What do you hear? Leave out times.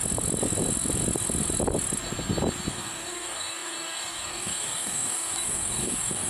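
Wind buffeting the microphone in uneven gusts, over the faint steady hum of a distant airliner's jet engines at low power.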